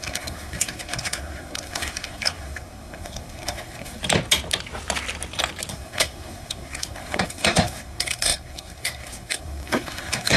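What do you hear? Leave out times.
Metal parts of a moped engine's clutch clinking and clicking as they are handled and fitted: clutch plates, basket and pressure plate set onto the shaft in the engine casing. The clicks come in scattered clusters.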